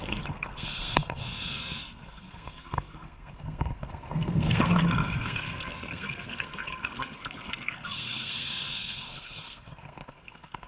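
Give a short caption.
Scuba diver breathing through a regulator underwater.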